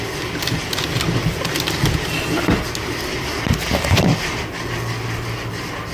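Scattered light knocks and scrapes of handling in a reptile terrarium, with three sharper knocks about two and a half to four seconds in. A faint low steady hum comes in about four and a half seconds in.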